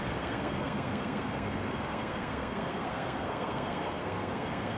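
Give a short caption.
Steady noise of busy city-street traffic, with double-decker buses and cars running at a road crossing.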